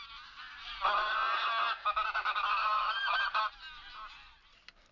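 A large flock of wild geese honking overhead in a dense, overlapping chorus, swelling about a second in and thinning out near the end.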